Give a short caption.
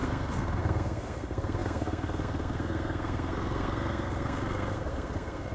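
Motorcycle engine running steadily while riding.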